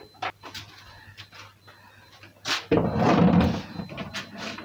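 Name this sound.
knocking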